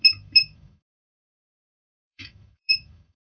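Hot air rework station beeping as its buttons are pressed to set the temperature: three short, high beeps about a quarter second apart, a faint click, then one more beep.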